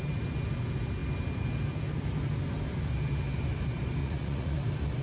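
Steady low rumble of cockpit noise in a Fokker 100 jet airliner on final approach, with a faint thin high whine above it.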